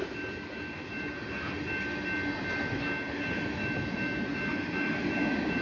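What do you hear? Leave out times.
A BNSF mixed freight train's cars (tank cars, gondolas, centerbeam lumber cars) rolling past close by: a steady rumble with wheels clattering over the rail joints.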